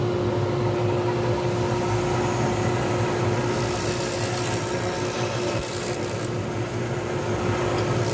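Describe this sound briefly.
Small lathe motor running steadily with a hum and a steady whine as a hand-held turning tool cuts a spinning glitter resin pen blank.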